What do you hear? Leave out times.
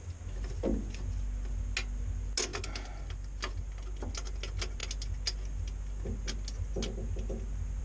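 Light metallic clicks and clinks of hands handling small fittings at the lift pump mount of a Cummins 6BT diesel.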